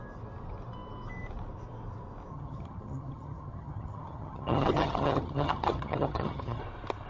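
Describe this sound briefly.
Steady road and engine rumble heard from inside a car.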